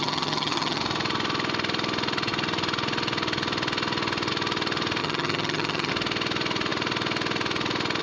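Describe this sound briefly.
Small boat engine running steadily and loud, close by, as the boat moves through floodwater.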